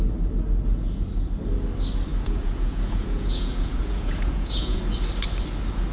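Small birds chirping a few times over a steady low rumble, with a couple of faint sharp clicks.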